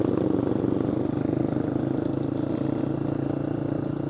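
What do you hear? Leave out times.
Yamaha Scorpio 225's single-cylinder four-stroke engine running at a steady cruise under way, its pitch holding nearly constant.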